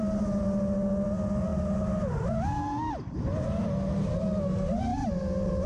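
Four Amax 2308 1800KV brushless motors on a 6S FPV quadcopter spinning Gemfan 51466 props, a loud buzzing whine from the onboard camera's microphone that rises and falls with the throttle. The pitch climbs sharply a little before halfway, drops away for a moment as the throttle is cut, then comes back, with another short climb about two-thirds of the way through.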